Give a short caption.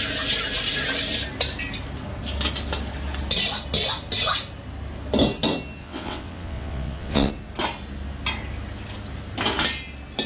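Wok cooking: oil sizzling in a hot carbon-steel wok and a steel ladle clanking and ringing against the wok and metal prep bowls.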